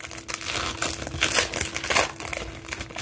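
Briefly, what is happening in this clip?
Foil wrapper of a Panini Prizm basketball card pack crinkling and tearing as it is peeled open by hand, in uneven rustling crackles that come and go.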